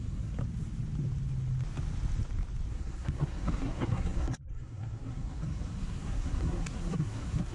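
Wind buffeting the microphone of a camera on an open boat deck, a steady low rumble, with scattered small taps of rain. The sound cuts out for an instant about four seconds in.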